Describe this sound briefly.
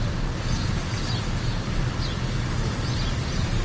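Birds calling outdoors: many short, high chirps scattered throughout, over a steady low rumble.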